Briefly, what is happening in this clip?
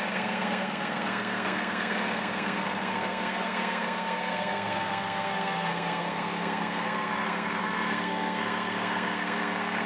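Sport motorcycle engine heard from on board, running at fairly steady riding revs with its pitch easing off and picking up again a few times, over steady wind rush.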